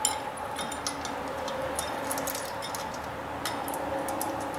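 Light, irregular metal clicks and clinks of a bolt and nuts being fitted through a steel bracket by hand.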